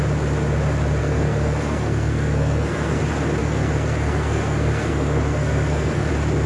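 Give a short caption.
A cruise boat's engine, heard from on board, running with a loud, steady low drone under a constant rushing noise as the boat moves along.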